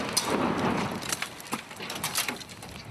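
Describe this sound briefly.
An explosive demolition charge detonates with a sudden loud blast.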